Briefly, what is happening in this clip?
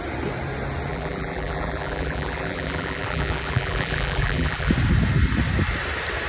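Steady rushing noise on a ski slope.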